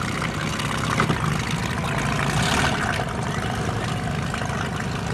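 Honda four-stroke outboard motor running at low speed as it pushes a small jon boat away, with water lapping and trickling close by.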